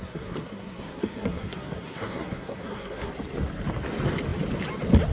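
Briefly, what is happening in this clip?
Wind buffeting the microphone over water lapping at the shore.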